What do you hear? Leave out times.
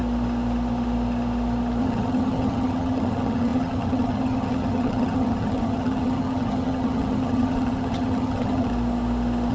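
A steady hum with one strong low tone and a low rumble beneath it, not changing over the whole stretch.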